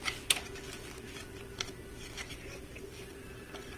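Deco mesh rustling and crackling as it is handled and pulled on the wreath frame, in a handful of short, irregular bursts.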